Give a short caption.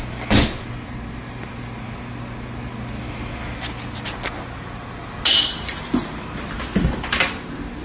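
Stainless refrigerator and freezer doors being opened and shut.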